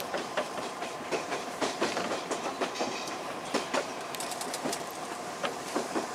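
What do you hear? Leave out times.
Odakyu electric commuter train's wheels clattering over the points and crossings as it runs into a station.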